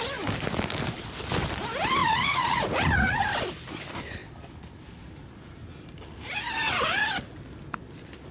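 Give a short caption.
Zipper on a Kampa Hayling Air 6 tent's inner bedroom door being run open in several long pulls with pauses between, with the nylon panel rustling. The solid blackout panel is being unzipped to bare the mesh window while the bottom section stays closed.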